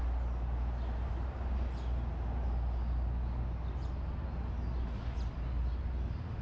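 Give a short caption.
City street traffic.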